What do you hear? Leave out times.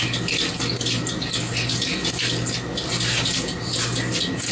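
Wooden spoon pressing and stirring wet grated coconut in a wire-mesh strainer, making faint, irregular scraping and clicking as the coconut milk is squeezed out, over a low steady hum.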